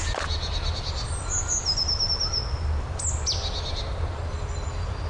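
Small songbirds calling in a forest: a rapid trill of repeated high notes about a second in, then a few quick falling whistles, over a steady low rumble. One sharp tap sounds just after the start.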